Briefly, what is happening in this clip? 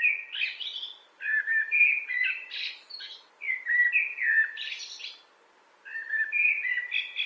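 Male common blackbird singing.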